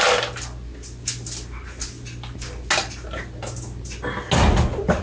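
Kitchen handling sounds from a plastic blender jar and frozen fruit: a brief rattle of frozen blueberries dropping into the jar, a few light clicks, then a louder thump and knocks near the end as the jar is lifted and handled. The blender is not running.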